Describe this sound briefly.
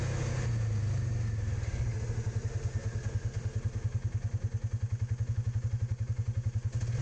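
Polaris RZR 570's single-cylinder engine running under way through its CVT with a Dalton clutch kit, heard from the seat.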